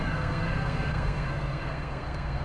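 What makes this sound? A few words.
passenger train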